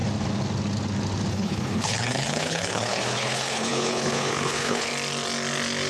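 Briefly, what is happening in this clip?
Race car engine running steadily at low revs.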